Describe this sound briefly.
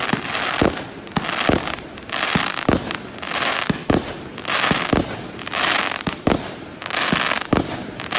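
Aerial fireworks display.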